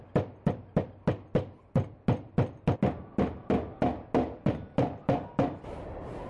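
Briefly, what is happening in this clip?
Kitchen knife slicing sausage and meat on a wooden cutting board.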